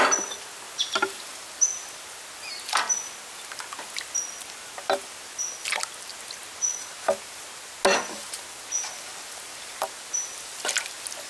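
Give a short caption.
Steel cleaver chopping through pork ribs on a wooden chopping board.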